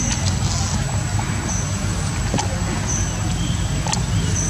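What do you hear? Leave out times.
Forest ambience.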